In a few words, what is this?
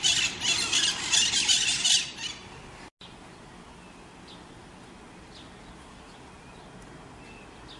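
parakeet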